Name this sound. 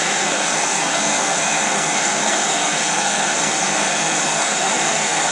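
hair dryer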